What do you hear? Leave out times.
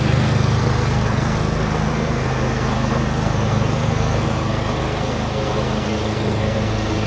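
Cub Cadet RZT-50 zero-turn riding mower's engine running steadily as the mower drives about.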